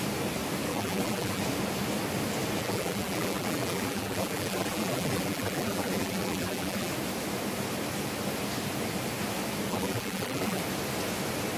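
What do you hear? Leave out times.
Heavy thunderstorm rain falling steadily, an even hiss that holds the same level throughout.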